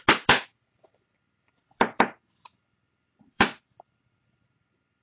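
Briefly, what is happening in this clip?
Sharp taps and knocks from trading cards and foil packs being handled on a tabletop: a quick run of about six taps.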